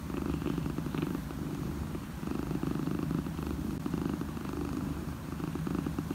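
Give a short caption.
Domestic cat purring.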